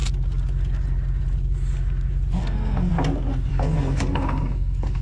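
Pickup truck engine idling with a steady low hum, under a few light clicks and knocks and a short low voice-like sound about two seconds in.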